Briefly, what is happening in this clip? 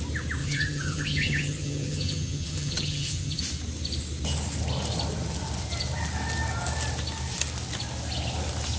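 Birds chirping and calling over a low steady hum, with a few sharp clicks as bamboo sticks and plastic tying strap are handled.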